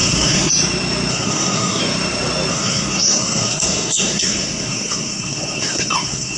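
Outdoor ambience of a steady high insect drone, with a bird's short high chirp about three times: about half a second in, about three seconds in, and once more soon after.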